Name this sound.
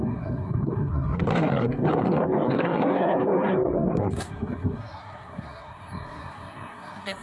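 wind noise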